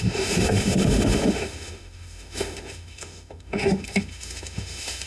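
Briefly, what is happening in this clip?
Plastic wrapping rustling and crinkling, with knocks and rattles, as a lawn mower is lifted out of its cardboard box and set down.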